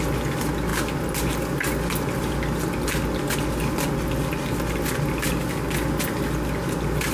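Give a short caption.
A deck of tarot cards being shuffled by hand.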